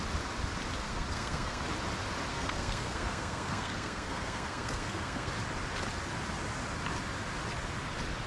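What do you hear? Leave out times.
Steady rushing of a stream's flowing water, with scattered faint clicks.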